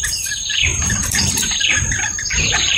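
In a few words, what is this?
bird chicks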